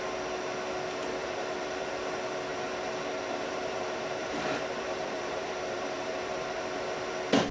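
Steady machine hum holding a few fixed tones, then one sharp knock near the end.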